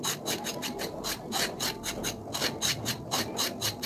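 A kitchen knife scraping the skin off a green vegetable in quick, even strokes, about five a second.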